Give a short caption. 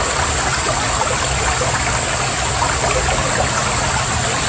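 Shallow creek trickling over rocks, a steady, even babble of running water.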